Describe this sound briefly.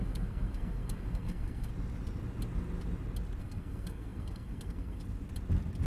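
Car interior noise while driving.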